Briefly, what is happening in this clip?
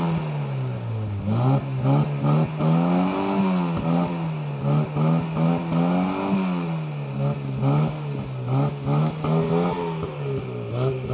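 1983 VW Golf Mk1 GTI's 1.8-litre single-overhead-cam four-cylinder petrol engine, free-revved in repeated throttle blips while the car stands still.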